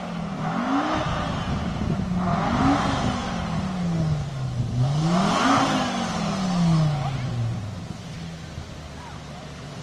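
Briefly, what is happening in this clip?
Rally car engines at full throttle on a gravel stage.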